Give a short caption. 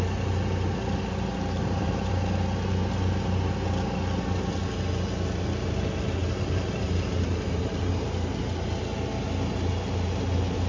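Side-by-side UTV engine running at a steady pace while driving, heard from inside the open cab as a low, even drone.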